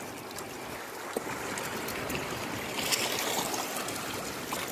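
Steady wash of moving water, with a single sharp click about one and a half seconds in.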